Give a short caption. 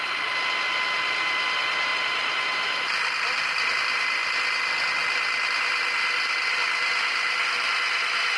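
Fire engines' diesel engines running steadily.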